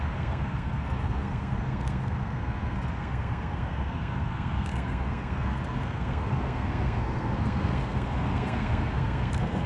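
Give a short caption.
Steady rumble of distant highway traffic, even throughout with no distinct events.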